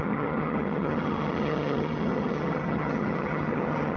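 Motorcycle engines running in a steady drone.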